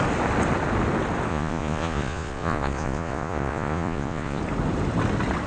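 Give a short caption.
Steady rushing noise of wind and sea aboard a fishing boat, with a few faint knocks.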